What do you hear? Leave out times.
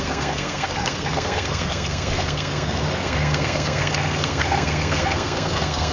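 Water trickling steadily into a garden pond, with a few soft clicks.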